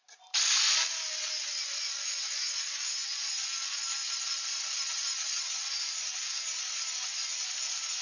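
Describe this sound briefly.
Angle grinder grinding the edge of a steel lawn mower blade.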